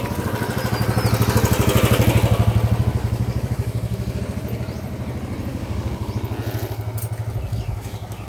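Small motorcycle engine running while being ridden, with steady rapid firing pulses that get louder about one and a half to two and a half seconds in and then ease off. It cuts off abruptly near the end.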